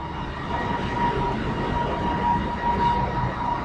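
Light rail train running alongside an elevated station platform: a steady rumble, swelling a little and easing near the end, with a thin steady high tone over it.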